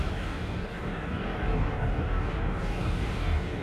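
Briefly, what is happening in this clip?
A sportfishing boat's engine running steadily, a low rumble under wind noise on the microphone.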